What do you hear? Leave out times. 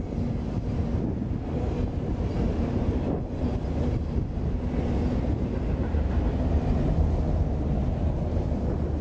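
CSX autorack freight cars rolling past close by: a loud, steady rumble of steel wheels on rail with a faint steady hum and occasional clacks over rail joints.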